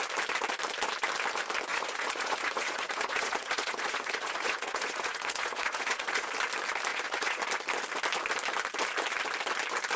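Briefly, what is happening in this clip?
A crowd applauding, dense and steady.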